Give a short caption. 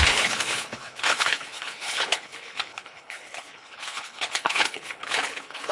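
Brown kraft paper shopping bag rustling and crinkling as it is handled and opened, in many quick irregular rustles.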